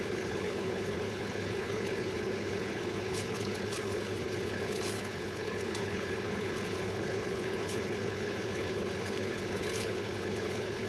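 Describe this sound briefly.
Steady mechanical hum, like a running motor or fan, unchanging throughout.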